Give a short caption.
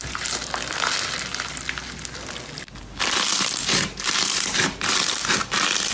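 Slime being squished, stretched and poked by hand: fine crackling and crinkling through most of it.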